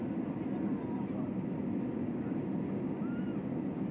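Steady cabin noise inside an Airbus A321 in flight on descent: a continuous, even rush of airflow and engine noise with a low-pitched weight to it.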